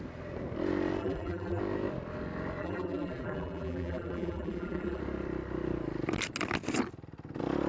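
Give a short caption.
Kawasaki KX250F motocross bike's single-cylinder four-stroke engine revving up and down while being ridden.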